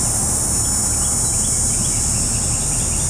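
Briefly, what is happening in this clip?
Outdoor ambience: a steady high hiss and low hum.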